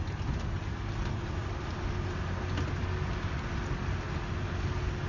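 Motor vehicle driving: a steady low engine and road rumble with an even droning hum.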